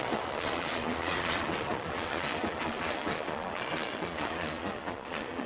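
A train running on rails, with a steady rumble and many quick, irregular wheel clicks over the track, slowly fading.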